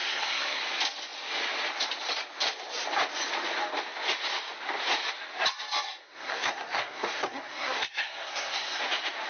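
Commercial kitchen dish station at work: a steady rushing noise with frequent sharp clatter of plates, racks and silverware knocking together.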